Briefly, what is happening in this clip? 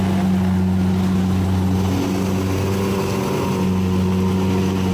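Kubota DC-70 rice combine harvester running steadily as it cuts and threshes rice, a constant low engine hum.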